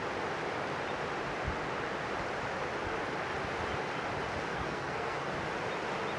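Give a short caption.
A river rushing steadily: a constant, even wash of moving water.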